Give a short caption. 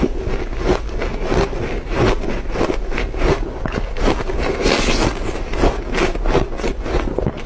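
Refrozen shaved ice crunching as it is bitten and chewed, close-miked, in a dense run of crisp cracks.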